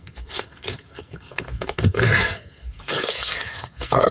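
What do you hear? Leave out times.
Handling of a paper scratch-off lottery ticket: a few short rustles and scrapes as the ticket is moved about and laid flat.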